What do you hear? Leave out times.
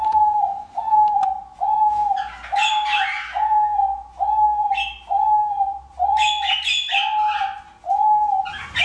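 Diamond dove cooing.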